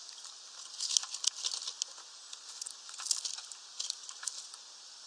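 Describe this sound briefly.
Greenfinches and great tits pecking at peanuts through a wire-mesh feeder and scrabbling on the perch branches. Many small, irregular taps and rustles, with a few louder flutters of wings now and then.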